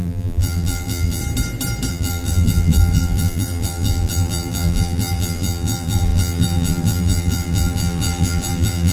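Railroad crossing bell at a wig-wag signal starts ringing about half a second in, with rapid, even strikes and a steady ringing tone. A low rumble runs beneath it and swells briefly around two and a half seconds in.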